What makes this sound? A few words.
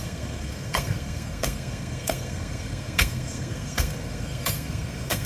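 tool strikes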